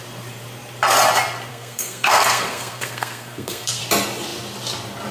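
Metal kitchen utensils scraping and clattering against a pot, with a wire sieve used to lift fried pork cracklings out of their fat. Two longer loud scrapes come about one and two seconds in, followed by several light clinks.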